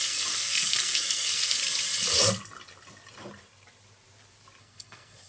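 Water running steadily from a bathroom tap into a sink, then shut off about two seconds in.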